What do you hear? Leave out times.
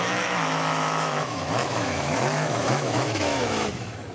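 Stroked 6.0 Powerstroke turbo-diesel V8 in a Ford mud truck revving hard, its pitch climbing, holding and dropping over and over as the throttle is worked.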